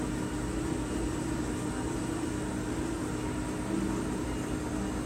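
Steady mechanical hum over an even hiss.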